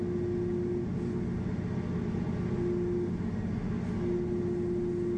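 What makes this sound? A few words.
pushback tug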